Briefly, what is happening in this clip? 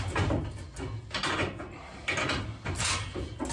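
Irregular metal clicks, knocks and scrapes of hand work on a gas boiler's gas-valve piping, with fittings and tools being handled and turned.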